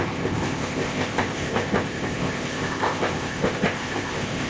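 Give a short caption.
Diesel-electric locomotive hauling passenger coaches approaches a station platform.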